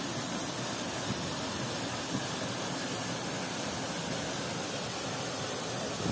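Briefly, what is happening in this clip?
A waterfall with two falls plunging into a rock pool, the water rushing steadily and evenly.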